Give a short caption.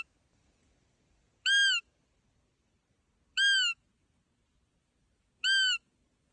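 Roe deer caller sounding the high, piping fiep used to call a roe buck in the rut.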